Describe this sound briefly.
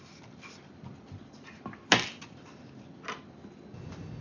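Kitchen knife chopping cucumber on a wooden cutting board.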